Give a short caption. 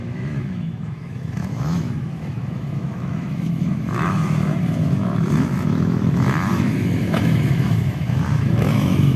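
Motocross dirt bike engines racing, their revs rising and falling unevenly.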